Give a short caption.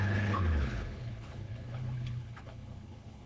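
Toyota Hiace van's engine revving as it drives in deep snow.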